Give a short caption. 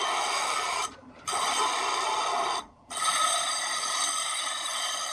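A flat steel tool being ground against the spinning wheel of a bench grinder, throwing sparks.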